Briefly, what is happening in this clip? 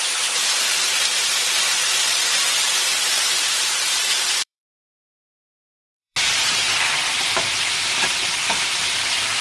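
Steaks sizzling on a hot electric contact grill plate, a steady frying hiss.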